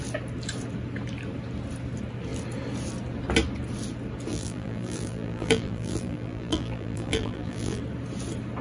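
Fingers mixing rice with mashed cauliflower leaves on a stainless steel plate: soft squishing, with a few sharp clicks of fingers against the metal plate, the loudest about three and a half seconds in and another about five and a half seconds in.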